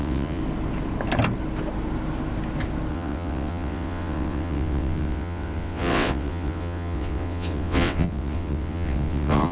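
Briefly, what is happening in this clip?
Mercedes-Benz C180 Kompressor idling steadily, with a handful of sharp clunks from its doors and boot lid being worked.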